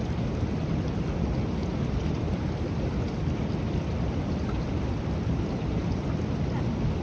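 Steady rushing of the swollen, muddy Siang River.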